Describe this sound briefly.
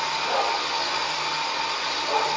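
Tamiya CC01 RC truck's stock brushed electric motor and gears whining under 3S LiPo power as it drives on a tile floor, the pitch rising and falling with the throttle.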